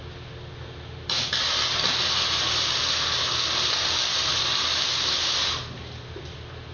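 Self-shielded flux-core arc welding with a 90-amp wire-feed welder, joining a light-gauge steel stud to a steel joist overhead: the arc starts abruptly about a second in, crackles and hisses steadily for about four and a half seconds, then stops. A low steady hum runs underneath.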